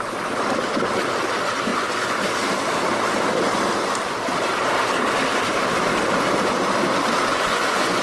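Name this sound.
ocean waves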